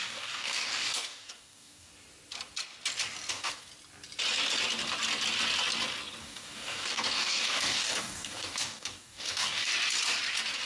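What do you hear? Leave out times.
Die-cast Hot Wheels toy cars rattling as they roll down the spiral plastic ramp of a Fast Lane parking garage playset.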